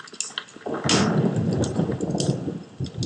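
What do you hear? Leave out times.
Wood fire crackling and popping over a low rush of flames.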